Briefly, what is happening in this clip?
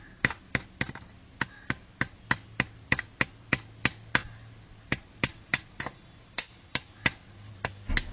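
Small hand hammer striking a sickle on a block anvil as it is fixed into its wooden handle.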